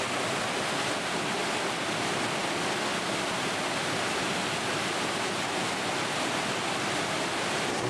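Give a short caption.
Waterfall: white water rushing steadily down a cascade over bare rock slabs.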